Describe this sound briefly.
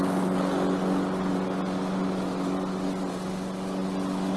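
Walk-behind gas lawn mower engine running steadily while cutting grass, with a hiss over the steady engine hum.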